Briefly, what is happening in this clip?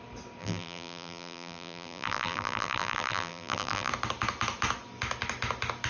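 Typing on a Keychron K2 mechanical keyboard fitted with lubed Gateron CJ linear switches.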